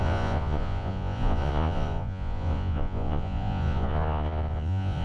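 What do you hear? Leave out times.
Several demolition derby vans' engines revving hard, their pitch rising and falling continually, with scattered sharp knocks of impacts among them.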